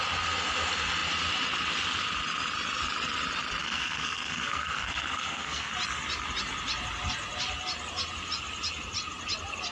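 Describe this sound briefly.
Outdoor trackside ambience.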